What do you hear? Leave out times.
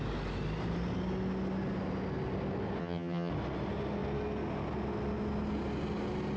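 Heavy diesel trucks of a gas-drilling convoy (frack, sand and water trucks) rolling slowly past close by, their engines running in a loud, steady drone.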